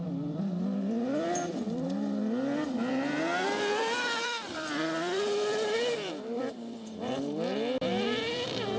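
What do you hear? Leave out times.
Competition cars' engines revving hard and dropping back again and again as they accelerate and brake between slalom gates. The pitch climbs and falls with each gate.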